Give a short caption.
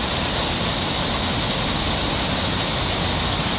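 River water rushing steadily over rocks in small cascades.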